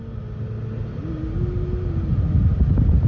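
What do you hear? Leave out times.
Car running at driving speed, heard from inside the cabin as a steady low engine and road rumble.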